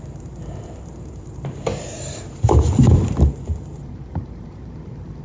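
Phone handling noise: a brief rustle about two seconds in, then a quick cluster of knocks and bumps as the phone is moved and set down, followed by quiet room tone.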